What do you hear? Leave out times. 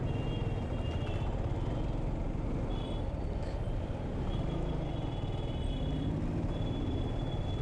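Heavy road traffic heard from a motorcycle in a jam: a steady loud rumble of engines.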